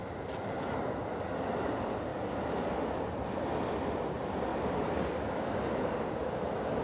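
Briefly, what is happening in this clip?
Train passing.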